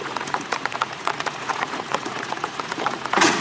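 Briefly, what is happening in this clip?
Heavy rain falling, a dense crackle of countless drops.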